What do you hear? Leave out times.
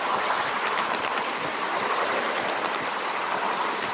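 Miniature 7¼-inch gauge ride-on train running along its track: a steady rumble of wheels on rail with faint clicks from the rail joints.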